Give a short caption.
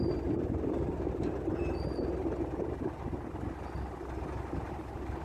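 Steady road noise and body rattle of a vehicle driving along a paved road, heard from on board.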